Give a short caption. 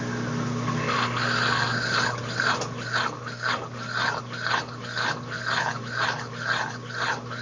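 Brastemp 16 kg (BWK16) washing machine starting a spin with a wet coverlet inside.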